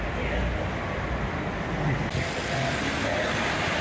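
City street ambience: a steady wash of road traffic noise with faint, indistinct voices. About two seconds in the hiss abruptly turns brighter.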